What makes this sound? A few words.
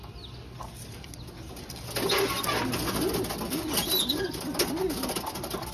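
pigeon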